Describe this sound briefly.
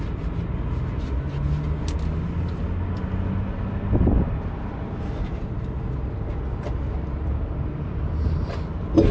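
Rubber air spring bag rubbing, scraping and knocking against the steel axle mount as it is worked by hand into place, with scattered clicks and a few louder knocks over a steady low rumble.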